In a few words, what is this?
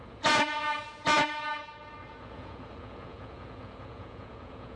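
diesel locomotive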